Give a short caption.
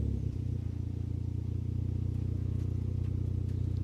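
2020 Honda Accord's turbocharged four-cylinder engine running through a Rev9 stainless cat-back exhaust.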